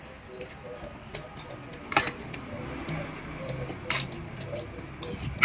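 Metal spoons clinking and scraping against ceramic bowls of thick champorado (chocolate rice porridge), with a few sharper clinks spread through.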